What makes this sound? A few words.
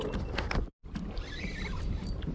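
kayak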